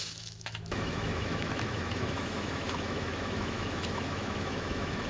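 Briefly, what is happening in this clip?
A steel square-point shovel scraping and clinking irregularly through dirt and gravel.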